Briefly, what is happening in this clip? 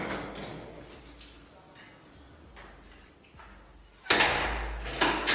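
Full-glass door being moved and shut.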